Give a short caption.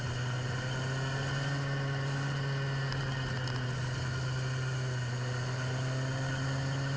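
Go-kart engine heard from on board, running steadily under load.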